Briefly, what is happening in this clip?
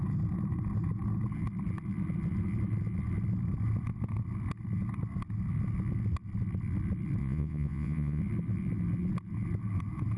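Mountain bike descending a dirt singletrack trail: a loud, steady rumble of tyres on packed dirt and the bike's frame shaking over bumps, with many small knocks from rocks and ruts and wind against the microphone.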